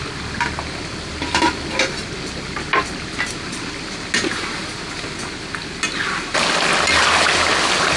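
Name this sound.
frying food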